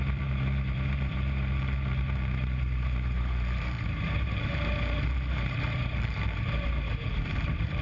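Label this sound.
race car engine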